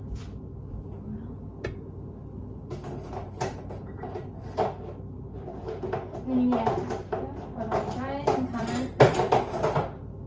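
Kitchen cupboards and items on a counter knocked and clattered in a string of separate sharp knocks as someone fetches an ingredient, with a faint voice in the background.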